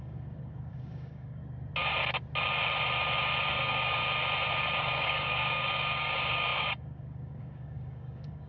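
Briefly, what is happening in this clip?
A burst of two-way radio sound: a short blip.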